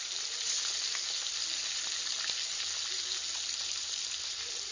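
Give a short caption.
Pieces of katla fish coated in salt and turmeric sizzling steadily as they fry in hot oil in a karahi.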